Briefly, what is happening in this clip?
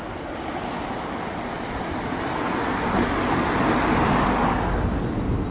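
Diesel multiple unit running away over the pointwork.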